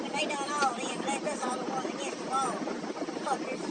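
Speech only: a man talking steadily over a constant low hum.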